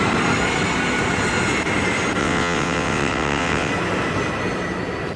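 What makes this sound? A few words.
airplane engine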